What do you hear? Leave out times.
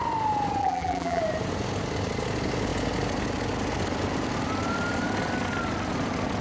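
Fire truck sirens.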